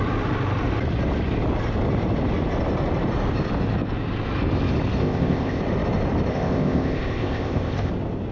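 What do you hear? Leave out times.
Quad bike (ATV) engine running steadily while riding.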